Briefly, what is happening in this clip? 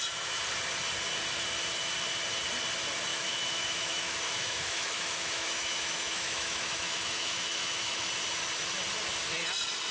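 Hilti diamond core drill on a rig stand, its water-fed core bit grinding steadily into a concrete slab over a steady motor whine.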